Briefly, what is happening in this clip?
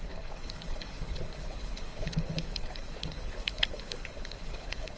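Muffled underwater sound through a GoPro's waterproof housing: a steady low rumble of moving water with a wavering hum and many scattered sharp clicks.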